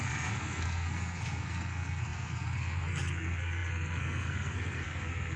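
Steady low drone of a diesel locomotive engine running, the SRT GE locomotive no. 4011 shunting coaches, with a constant hiss of noise above it.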